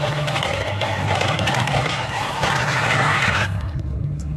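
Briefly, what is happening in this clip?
Huina radio-controlled toy dump truck driving over gravel.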